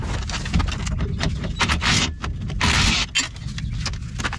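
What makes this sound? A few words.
metal tools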